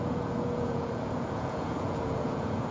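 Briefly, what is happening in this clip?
ACA Howler rotating siren winding down.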